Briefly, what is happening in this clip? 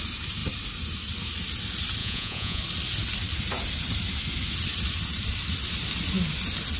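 Thick beef steaks sizzling on the hot grates of a gas grill: a steady hiss with a low rumble underneath and a couple of faint ticks.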